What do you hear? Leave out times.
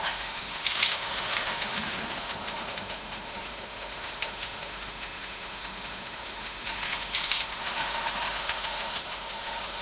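Motorized LEGO train, a steam-style locomotive pulling two coaches, running on plastic LEGO track: a steady rattling clatter of wheels and motor with a faint whine.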